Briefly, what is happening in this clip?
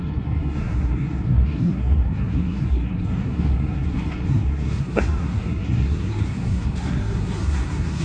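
Steady low outdoor rumble.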